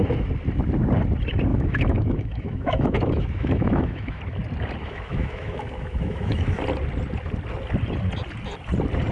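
Wind buffeting the microphone of a camera mounted on a Waszp foiling dinghy, with water spray hissing and splashing off the hull. It is loudest in the first few seconds and eases a little after.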